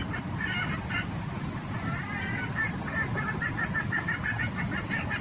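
Jungle chicken calling in runs of short, quick notes: a brief burst near the start, then a longer run from about two seconds in to the end.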